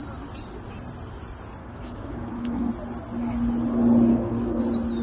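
Steady high-pitched trilling of crickets. A faint low hum comes in about halfway through.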